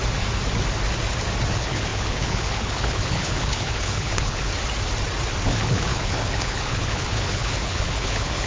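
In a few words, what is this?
rainstorm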